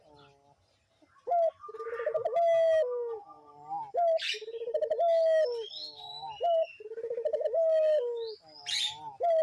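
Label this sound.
dove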